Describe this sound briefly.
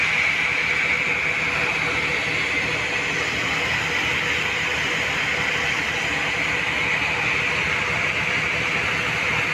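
Large sawmill band saw running steadily as its blade rips a mahogany slab lengthwise. The sound is an even, unbroken machine noise with a high whine and a faint steady hum beneath it.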